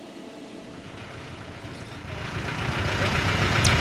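A vehicle engine idling with outdoor street noise, starting faint and growing steadily louder over the last two seconds.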